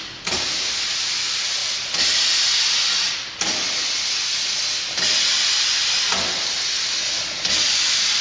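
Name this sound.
pneumatic mortiser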